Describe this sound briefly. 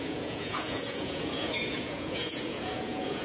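Buffet dining-room ambience: scattered clinks of dishes and cutlery over a steady low murmur of voices.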